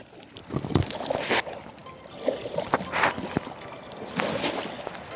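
Water splashing and sloshing around a kayak as a paddle dips in, a few short splashes at uneven intervals.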